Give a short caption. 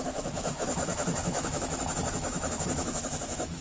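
Pencil scratching on paper in quick, continuous shading strokes over a faint steady hum.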